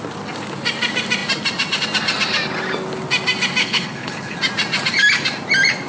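Rainbow lorikeet chattering in rapid runs of high clicky notes, then giving a couple of sharper, louder squawks near the end.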